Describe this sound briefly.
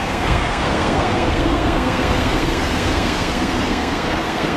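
Water spray hissing and splashing steadily as the fat tires of a Himiway Zebra electric bike ride through standing floodwater on a road.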